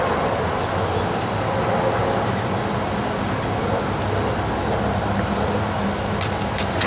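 Steady, high-pitched buzzing of an insect chorus, with a few faint clicks about six and a half seconds in.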